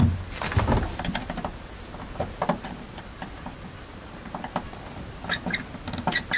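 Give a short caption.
Scattered small clicks and taps of hand work: metal hardware being handled and a plastic pull handle being screwed onto a ZAZ-968M's door card.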